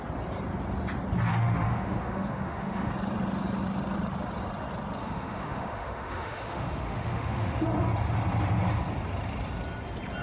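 City bus diesel engines running and passing, a steady low hum that swells louder twice, with a short hiss about one and a half seconds in.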